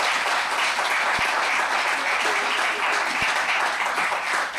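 Audience applauding, a steady clatter of many hands clapping that begins to thin out near the end.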